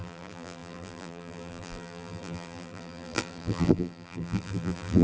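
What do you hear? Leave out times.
Honeybee swarm buzzing steadily around a cluster hanging in a bush.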